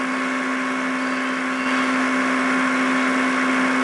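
Steady electrical hum, one constant tone with fainter higher tones, over an even hiss.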